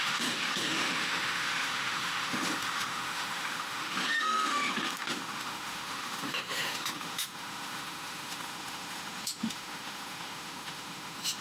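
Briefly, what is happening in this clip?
Egg omelette frying in a stainless steel pan: a light sizzle with sharp taps and scrapes of a metal spatula and spoon.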